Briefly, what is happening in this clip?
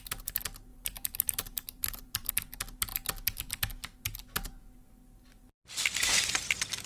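Continuous two-handed typing on a Vissles LP85 low-profile keyboard with optoelectric scissor switches.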